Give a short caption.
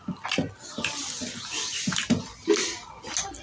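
Eating rice and fish curry by hand: irregular wet mouth smacks and clicks of chewing, with fingers mixing and scraping rice on a steel plate.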